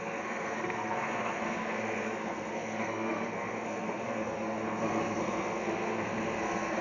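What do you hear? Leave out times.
Helicopter hovering overhead with a slung load on a long line.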